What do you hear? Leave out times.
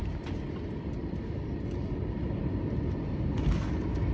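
Cabin noise of an Airbus A321-200 rolling on the ground after landing: a steady low rumble of engines and wheels with a thin engine whine.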